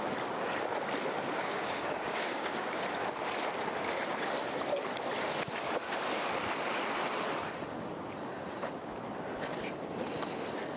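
Surf breaking and washing up a flat sandy beach: a steady, loud rushing noise.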